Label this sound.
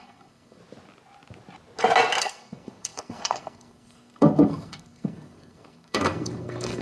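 parts washer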